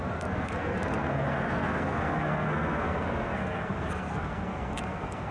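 A motor vehicle passing: a steady rushing hum that swells to its loudest a second or two in, then fades.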